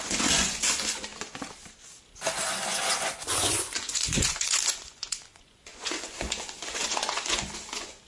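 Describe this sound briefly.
Hands unpacking a cardboard parcel: cardboard flaps and paper-shred filler rustle, and the plastic film wrapped around a block of cylinder neodymium magnets crinkles. There are irregular taps and knocks throughout.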